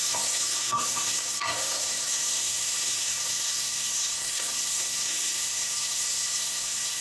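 Chopped onions and cumin seeds sizzling steadily in hot oil in a stainless steel pan. In the first two seconds a wooden spoon knocks against the pan three times, making the metal ring briefly; the last knock, just under two seconds in, is the loudest.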